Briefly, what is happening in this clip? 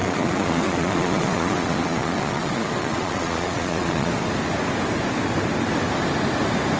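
Ocean surf breaking on a beach, heard as a steady rushing wash.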